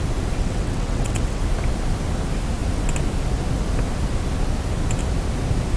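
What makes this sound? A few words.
computer mouse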